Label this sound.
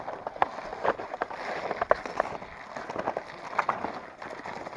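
footsteps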